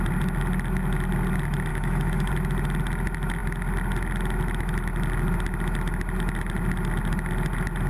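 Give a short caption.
Harley-Davidson V-twin motorcycle engine running steadily at cruising speed, with no revving or gear changes, over a rush of wind noise.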